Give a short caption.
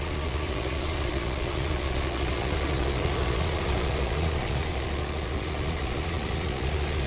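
Scania R tractor unit's diesel engine idling, heard from inside the cab.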